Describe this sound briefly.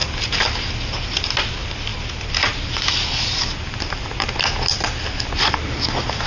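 Paper rustling and crinkling as the pages and tucked paper pieces of a handmade junk journal are turned and handled, with scattered sharp taps and clicks.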